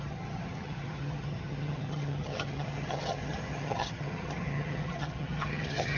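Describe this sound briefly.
Metal spatula stirring and scraping food in an aluminium saucepan.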